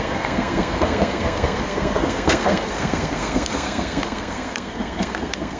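Class 377 Electrostar electric multiple unit running away along the line: a steady rumble of wheels on rail, with a few sharp clicks.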